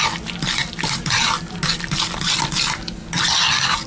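A fork stirring mashed avocado in a bowl, mixing in lemon juice: wet squishing and scraping, with many quick clicks of the metal fork against the bowl.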